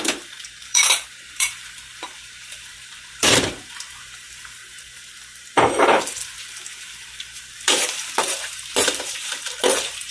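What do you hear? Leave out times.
Chopped onions sizzling in hot oil in a nonstick pan, a steady frying hiss.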